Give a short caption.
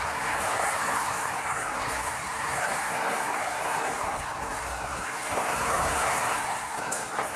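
Heavy rain pouring steadily onto a paved road: an even, rushing hiss of falling water.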